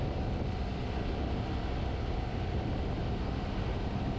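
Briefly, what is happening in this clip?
BMW F700GS motorcycle's parallel-twin engine running steadily while riding, under steady wind rush on the microphone.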